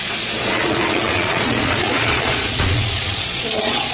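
Steady hissing from a pan cooking on a gas stove. Several sharp metal clinks of a utensil against the pan come in the second half.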